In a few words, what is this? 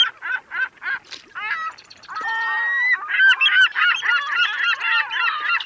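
birds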